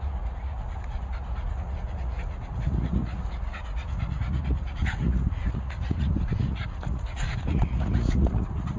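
Small pug-cross dogs panting with quick, repeated breaths, louder and closer near the end as one comes right up to the microphone, over a steady low rumble.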